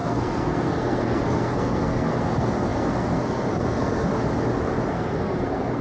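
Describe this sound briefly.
Steady engine drone with a constant low hum, even and unbroken throughout.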